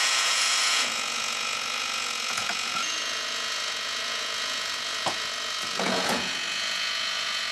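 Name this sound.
oven timer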